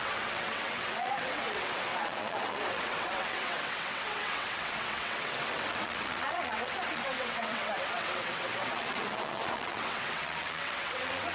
L'Aquila, Fontana delle 99 Canelle - 2017-05-22 08-99 Cannelle
L'Aquila AQ, Italy, 22 May